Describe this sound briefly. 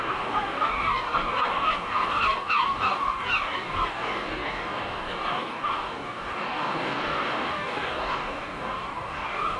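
A flock of birds calling.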